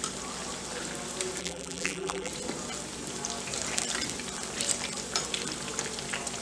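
Besan-battered brinjal slices deep-frying in hot oil in a kadhai: a steady sizzle full of small pops and crackles, with a slotted metal spoon knocking lightly in the pan as the fritters are turned.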